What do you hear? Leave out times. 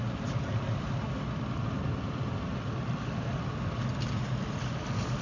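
A boat's motor running steadily, a low hum, under wind and water noise.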